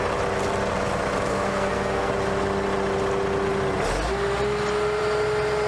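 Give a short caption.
Cummins ISC diesel engine of a bucket truck running with the hydraulics engaged, giving a steady whine.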